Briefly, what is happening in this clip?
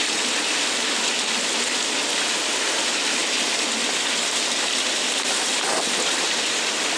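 Steady splashing hiss of falling water.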